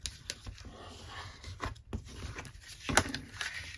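Scored cardstock being burnished with a bone folder and handled on a craft mat: soft rubbing and paper rustling with a few light, sharp clicks, the loudest a little after three seconds in.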